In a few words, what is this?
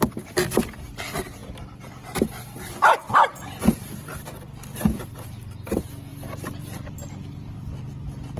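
dog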